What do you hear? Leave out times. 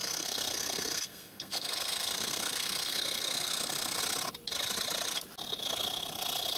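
Slim hand file rasping back and forth over a small brass letter clamped in a steel bench vice, in runs of strokes broken by short pauses.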